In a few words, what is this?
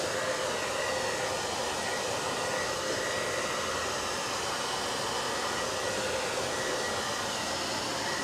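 hair dryer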